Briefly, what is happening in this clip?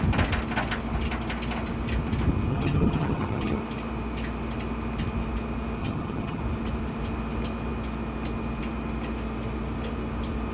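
Flatbed tow truck's engine idling steadily with a constant hum.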